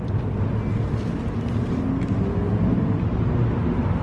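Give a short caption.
Road traffic running past.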